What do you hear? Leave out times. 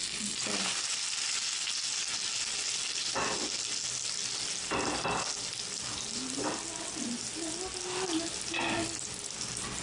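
Eggplant omelette shallow-frying in oil in a nonstick pan.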